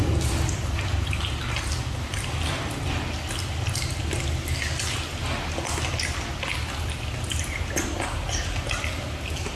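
Baby macaque nibbling kernels off a corn cob and chewing: faint, scattered wet clicks over a steady low hum.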